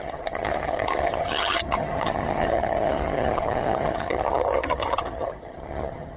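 Mitsubishi L200 pickup's engine running under load as it crawls past over leaf litter and fallen branches. The rumble grows deeper and louder for a few seconds midway, with scattered sharp cracks and knocks and a brief hiss about one and a half seconds in.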